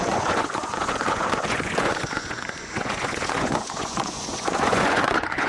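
Waterfall pouring down at close range: a steady, dense rush of falling water splashing onto rock and into the pool, heard from right beneath the fall.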